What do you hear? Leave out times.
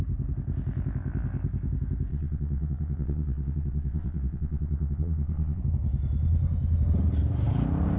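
Off-road vehicle engines idling with a low, steady rumble.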